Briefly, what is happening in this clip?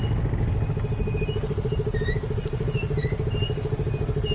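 Motorcycle engine running steadily at an even pitch, with no revving.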